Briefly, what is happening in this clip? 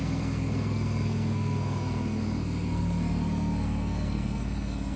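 Front-loading washing machine spinning: a loud steady motor whine and hum.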